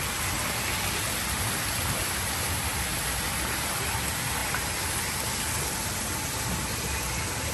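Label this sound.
waterfall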